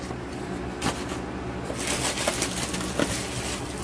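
Packaging being handled: light clicks and rustling as items are taken from the subscription box, busier in the second half, over a steady low hum.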